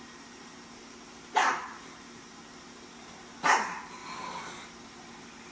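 A dog barks twice, short sharp barks about two seconds apart.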